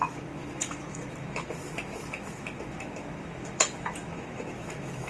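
Close-miked chewing of soft duck egg: small wet mouth clicks and smacks, with a wooden spoon scraping and knocking on a ceramic plate, the sharpest knock about three and a half seconds in.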